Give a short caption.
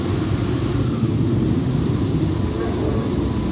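Class 170 Turbostar diesel multiple unit's underfloor diesel engines giving a low, steady rumble that slowly grows louder as the train approaches.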